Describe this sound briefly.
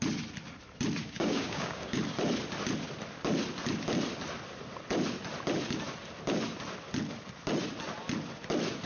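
Lesli 'Atomic Sisters' compound fireworks cake firing: a dense, fast barrage of launch shots and bursting effects.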